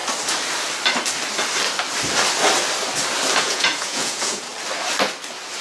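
Cardboard box being handled and its flaps pulled open: a steady scraping rustle with many small clicks and knocks.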